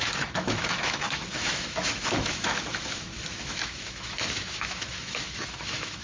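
Plastic bag handled and crinkling, with scattered light clicks and rustles, dense for the first couple of seconds and then sparse.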